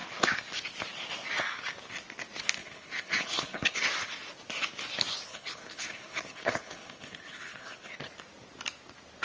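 Pages of a small paper booklet being flipped through by hand: a string of soft rustles and sharp page flicks, on and off.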